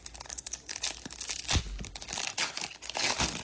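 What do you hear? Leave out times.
Topps Chrome trading-card pack wrappers being torn open and crinkled, in about four bouts of crackling separated by short pauses.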